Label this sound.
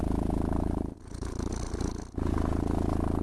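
cat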